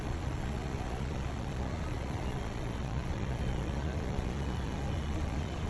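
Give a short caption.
Steady low rumble of diesel buses idling in a bus interchange, with a constant low hum and no single vehicle passing close.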